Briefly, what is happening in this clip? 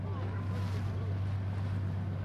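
Speedboat engine idling with a steady low hum while water laps and splashes against the hull, with wind on the microphone. A few brief high-pitched cries break in.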